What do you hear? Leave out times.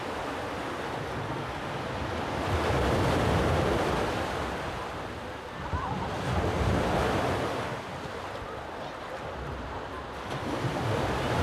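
Sea waves breaking on the shore.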